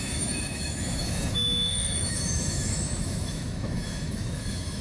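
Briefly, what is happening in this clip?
Mixed freight train rolling past, its wheels squealing on the rails in several steady high-pitched tones over a continuous low rumble.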